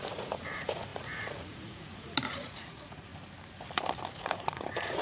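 Freshly deep-fried cauliflower pieces tipped from a wire spider strainer onto a steel plate: one sharp tap of metal on metal about two seconds in, then a run of light clicks and clatter from about four seconds in. A bird calls a few short notes in the first second or so.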